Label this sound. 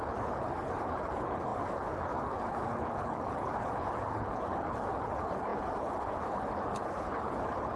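bird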